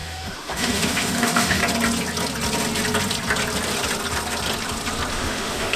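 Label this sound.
water tap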